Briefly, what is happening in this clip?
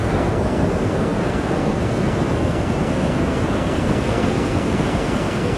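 Surf breaking on a sandy beach.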